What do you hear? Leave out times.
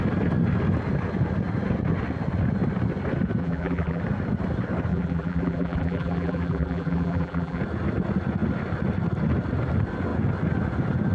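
Bajaj Platino 110 motorcycle's single-cylinder four-stroke engine running steadily while riding, mixed with wind noise on the microphone.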